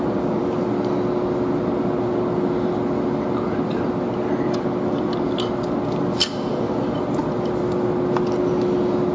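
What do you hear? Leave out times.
Steady workshop background hum with one constant tone. Over it come scattered sharp metallic clicks and taps of a hand tool working in a Cummins ISX cylinder head.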